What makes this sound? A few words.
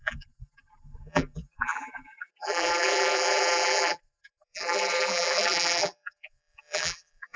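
cordless drill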